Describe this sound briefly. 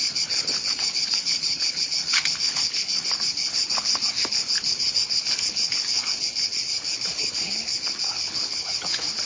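A chorus of insects in the trees, shrilling steadily in a rapid, even pulse, with a few light rustles and knocks over it.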